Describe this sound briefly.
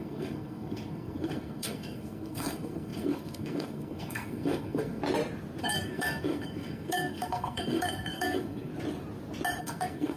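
Close chewing noises while eating, a string of small wet clicks.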